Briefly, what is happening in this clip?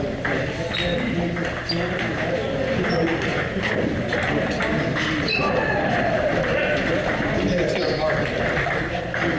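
Table tennis balls ticking off paddles and tables in quick irregular clicks across a large hall, over the indistinct chatter of players.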